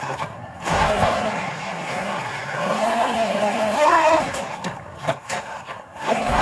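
FPV quadcopter's motors whining, the pitch rising and falling with the throttle, with a few brief dips where the throttle is cut.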